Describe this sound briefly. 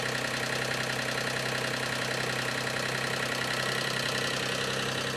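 Combustion engine of a home cogeneration generator unit running steadily with no load and no soundproofing, heard close up. It gives an even, loud, unchanging drone.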